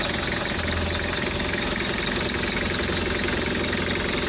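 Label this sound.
diesel engine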